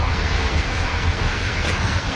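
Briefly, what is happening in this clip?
Homemade spring rolling machine running: a steady mechanical drone with a low hum from its electric drive motor turning the threaded winding rod.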